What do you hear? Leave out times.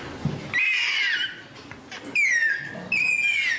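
Piglet squealing over and over while it is handled and set down: about seven high calls in a row, each dropping in pitch.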